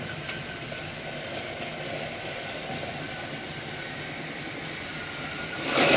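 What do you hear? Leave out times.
Battery-powered Trackmaster toy train engines running on plastic track.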